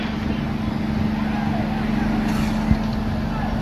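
A fire truck's engine running with a steady hum, with people's voices faint in the background and one sharp click about three seconds in.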